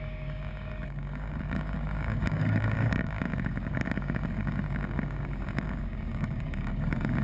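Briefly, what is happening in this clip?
Yamaha R1 inline-four sportbike engine at low road speed, heard through an onboard camera, swelling and easing with the throttle several times.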